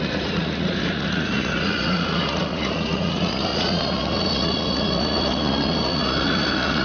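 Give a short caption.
Steady droning soundtrack: a constant low hum with several higher tones slowly bending and shifting above it.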